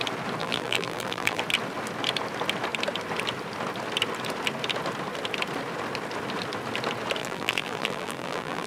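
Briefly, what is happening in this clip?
Heavy rain falling steadily during a storm, with many sharp individual drop hits close to the microphone.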